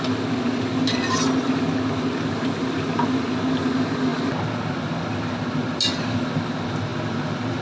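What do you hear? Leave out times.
A metal spatula stirring chicken and chicken feet simmering in broth in a wok, clinking against the pan now and then over a steady hiss and low hum.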